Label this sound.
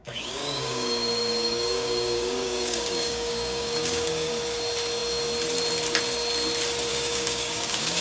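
vacuum cleaner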